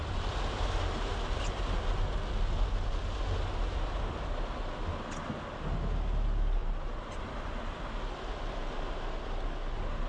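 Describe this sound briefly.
Cabin noise of a Volkswagen Caddy 2.0 TDI van driving in heavy rain. The engine and road make a steady low rumble under a wash of rain on the body and wet tyre hiss. Three sharp ticks come through it.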